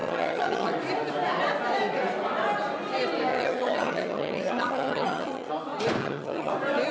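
A woman speaking steadily into a microphone in a large room.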